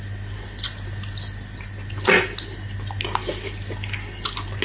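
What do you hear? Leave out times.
Close-miked eating sounds of a person chewing a mouthful of fufu and stew.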